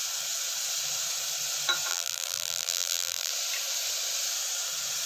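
Vegetables sizzling as they fry in oil in an open pressure cooker, a steady hiss, with one sharp tap about one and a half seconds in.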